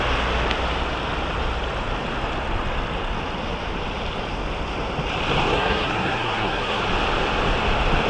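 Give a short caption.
Small Black Sea waves breaking and washing up a sandy shore in a steady hiss, with wind rumbling on the microphone.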